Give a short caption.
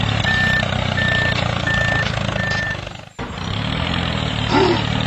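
Heavy vehicle engine running steadily.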